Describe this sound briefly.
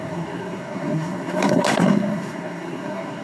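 Pliers and metal parts clinking and scraping on an alternator rotor as its slip ring is worked on.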